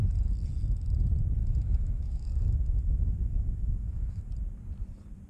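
Wind buffeting the camera's microphone: a loud, irregular low rumble that eases off over the last second or so.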